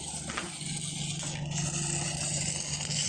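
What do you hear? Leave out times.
Stick-welding arc on a P91 alloy-steel pipe joint, crackling and hissing steadily as the electrode burns.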